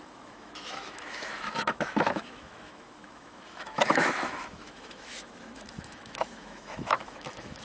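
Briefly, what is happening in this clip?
Handling noise: scattered sharp clicks and knocks with two longer bursts of rustling.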